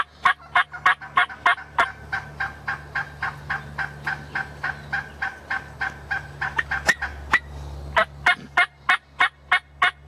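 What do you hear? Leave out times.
Wild turkey hens calling.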